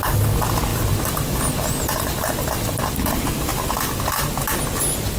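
Scattered, faint small clicks and ticks of a precision screwdriver bit turning the tiny screws in the end cap of an aluminium Transcend StoreJet 25S3 drive enclosure.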